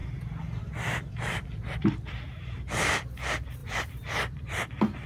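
Dry straw rustling in short repeated scratches as a young chick rakes through it with its feet while foraging, with two sharp low knocks, about two seconds in and near the end.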